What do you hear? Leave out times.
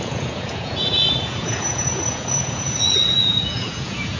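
Street ambience in a town plaza: a steady rumble of passing traffic.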